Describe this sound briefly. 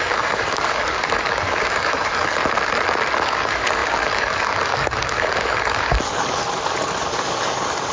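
Chicken pieces frying in a pan: a steady sizzle with small pops and clicks, mixed with the hiss of rain. The sound changes abruptly a few times.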